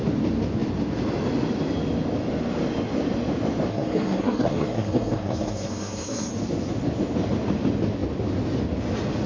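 Double-stack container freight train running past, its wagons' steel wheels rolling on the rails with a steady rattle and repeated clickety-clack over the rail joints, and a brief high squeal about five and a half seconds in.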